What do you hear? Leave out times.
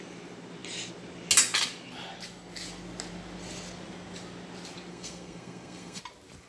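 Cutlery clinking and scraping against dishes.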